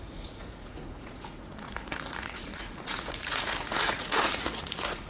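Foil trading-card booster pack crinkling as it is torn open by hand. The crackling starts about two seconds in, gets loudest near the middle, and stops shortly before the end.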